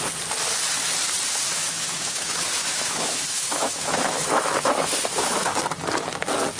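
Dry dead grass rustling and crackling as it is grabbed by hand and piled onto a cart, with boots crunching on wet snow; the rustle grows busier about halfway through.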